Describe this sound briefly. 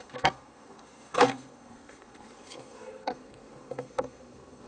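Irregular knocks, clicks and light clatter from an antique Singer 15K80 hand-crank sewing machine and its wooden base being handled and tilted.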